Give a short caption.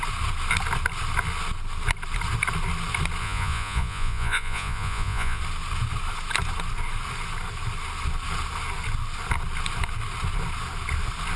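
Slalom windsurf board planing fast over chop: a steady rush of wind on the microphone and water hissing under the hull, with occasional sharp slaps as the board hits waves.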